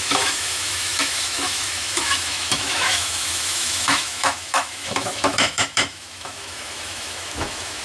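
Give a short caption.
Steady sizzle of food frying on the stove.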